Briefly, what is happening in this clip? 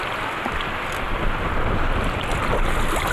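Wind buffeting the microphone in gusts, over the wash of choppy lake water.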